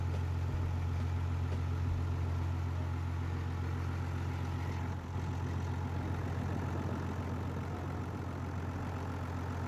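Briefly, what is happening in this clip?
Kirloskar HA 694 six-cylinder air-cooled four-stroke diesel engine running unmounted, with its exhaust coming straight out of an open manifold pipe.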